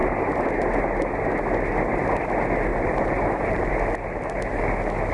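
Audience applauding, heard on an old recording with little treble and a low steady hum underneath; it cuts off abruptly near the end.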